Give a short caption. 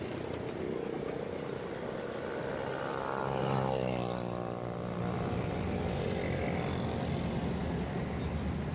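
Road traffic: vehicle engines running and passing.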